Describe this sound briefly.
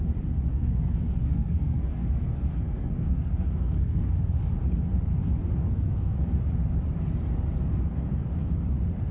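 Airliner cabin noise during landing: a loud, steady low rumble of the aircraft on the runway.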